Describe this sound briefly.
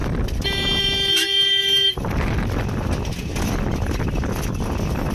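Old open-sided jeep running down a winding hill road, its engine and the rush of wind and tyres loud in the open cab.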